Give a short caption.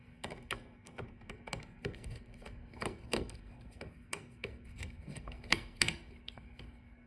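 A small screwdriver clicking and tapping on screws and the parts of a laptop's motherboard as the screws are taken out: an irregular scatter of light ticks and knocks, under which a faint steady hum runs.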